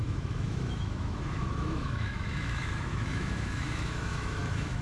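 Steady low rumble of vehicle traffic, with faint background voices above it.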